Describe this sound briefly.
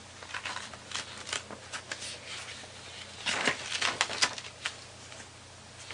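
Paper pages of a spiral-bound scrapbook journal being turned by hand: irregular rustles, flaps and snaps of paper.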